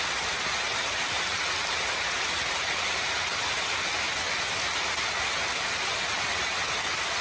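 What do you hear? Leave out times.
Rain falling steadily, an even hiss that does not change.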